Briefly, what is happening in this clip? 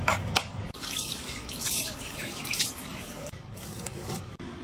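Water running and splashing at a bathroom sink in irregular bursts.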